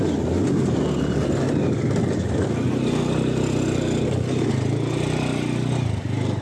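A TVS motorbike's engine running steadily while it is ridden over a rough, rocky dirt track.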